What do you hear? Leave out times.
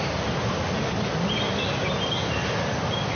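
A steady, high-pitched insect drone with scattered short bird chirps over an even background hum of outdoor noise.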